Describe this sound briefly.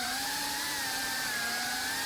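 GEPRC Cinelog 35 FPV drone's brushless motors and propellers whining steadily, heard from the onboard camera, the pitch wavering up and down as the throttle changes through turns.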